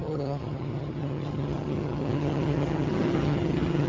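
A motor vehicle's engine running steadily, growing louder through the second half.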